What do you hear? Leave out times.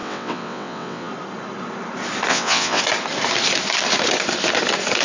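Paper sheets rustling and crackling as they are handled and leafed through.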